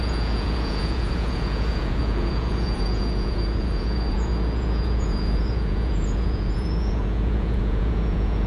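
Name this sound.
traffic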